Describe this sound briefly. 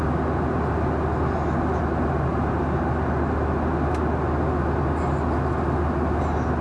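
Steady airliner cabin noise in flight: a low, even drone of the wing-mounted jet engines and rushing airflow, heard from a window seat beside the engine.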